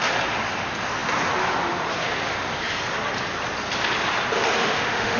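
Ice hockey game in play in a small rink: a steady wash of skates scraping the ice and arena noise, with faint scattered knocks of sticks and puck.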